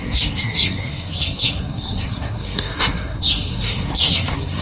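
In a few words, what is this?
bird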